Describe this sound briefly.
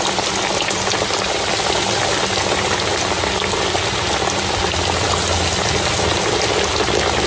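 Cornmeal-and-mustard-battered fish frying in hot oil in a skillet: a steady sizzle and crackle, with a few sharp pops from the oil.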